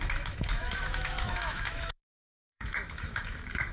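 Scattered hand claps, a sharp clap about every half second in the second half, over faint crowd chatter, broken by a brief total silence a little after two seconds.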